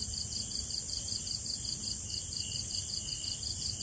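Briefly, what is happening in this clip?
Night insect chorus of crickets.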